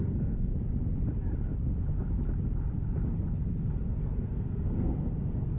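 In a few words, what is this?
rumble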